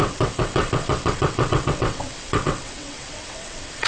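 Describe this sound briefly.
A wooden spoon knocking against a stainless steel cooking pot.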